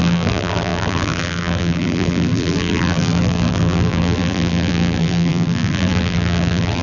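ATV engines racing, their pitch rising and falling again and again as the riders rev up and back off around the track.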